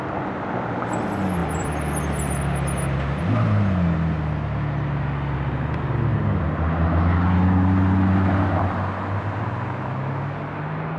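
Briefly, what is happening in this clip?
Supercar engines and road traffic: a steady hiss of cars on the road.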